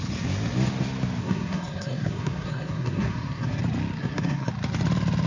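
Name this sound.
motorcycle engine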